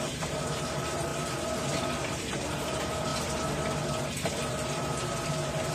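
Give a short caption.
Electrolux LAI17 17 kg top-load washing machine agitating a load of sheets and shirts in water.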